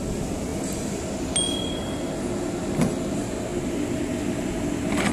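Steady background hum with a few light clicks and knocks, one of them about a second in with a short metallic ring. The last knock comes as a hand reaches the plastic tool case.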